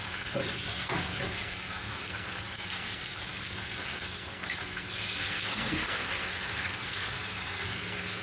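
Duck eggs frying in bacon grease in a skillet: a steady sizzle, with a few light clicks and knocks.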